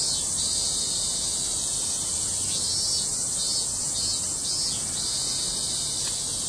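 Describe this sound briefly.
A chorus of cicadas: a steady high-pitched drone.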